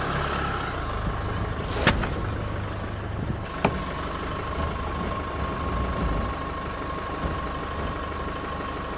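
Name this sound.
car crushing objects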